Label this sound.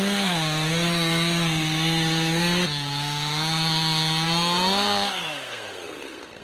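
small engine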